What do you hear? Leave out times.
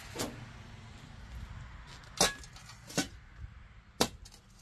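Long-handled shovel digging into soil.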